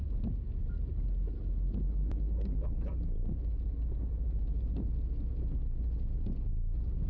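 Loud, steady low rumble of a vehicle on the move.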